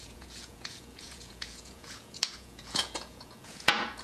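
Metal flashlight body being opened by hand: faint rubbing and handling with scattered small clicks, and sharper metallic clicks near the end as the battery carrier comes out of the tube.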